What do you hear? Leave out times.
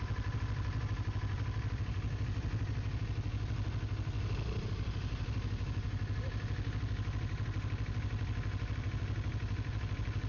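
CFMoto 400NK motorcycle's parallel-twin engine running steadily at low revs while the bike is ridden slowly.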